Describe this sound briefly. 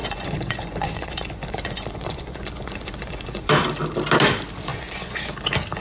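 Spatula scraping carrot sticks off a plate into a pot of chicken soup.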